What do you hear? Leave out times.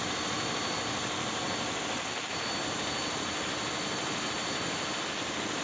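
Gas generator running steadily: a loud, even rushing noise with a few steady tones on top, one of them a high whine.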